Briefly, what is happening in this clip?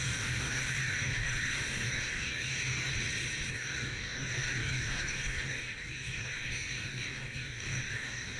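Steady rush of wind buffeting a body-worn camera's microphone during a fast ski descent, mixed with the hiss of skis running on groomed snow.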